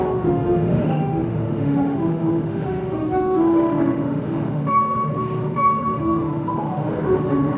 koepenick, orchestra, car window
Berlin, Germany, 26 October 2010